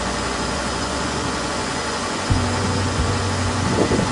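A 1997 Hyundai Accent's four-cylinder engine idling steadily as it warms up after a thermostat replacement and coolant refill. Its low hum changes a little past halfway.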